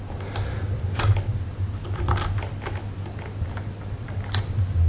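Small, irregular clicks and ticks of a hex key turning a set screw into the hub of a 3D-printed plastic gear, tightening it against the flat of a D-shaft, with fingers handling the parts.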